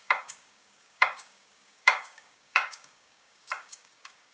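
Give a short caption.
A spoon clinks against a small glass bowl as seasoning is added and stirred.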